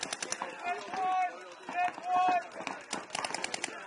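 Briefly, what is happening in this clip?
Paintball markers firing in rapid strings of shots, broken by short pauses between volleys.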